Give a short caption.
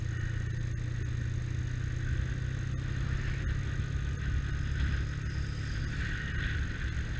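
Motorcycle engine running steadily while riding.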